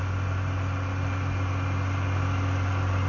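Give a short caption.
Tractor diesel engine running at steady speed, a constant low drone.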